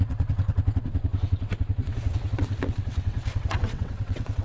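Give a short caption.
Suzuki Vinson 4x4 ATV's single-cylinder engine idling with a fast, even chug.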